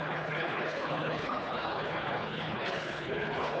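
Indistinct chatter of other people in a busy room, with a steady low hum underneath.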